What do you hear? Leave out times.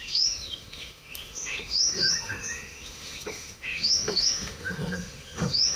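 Several birds singing.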